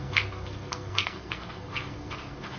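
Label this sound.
clicks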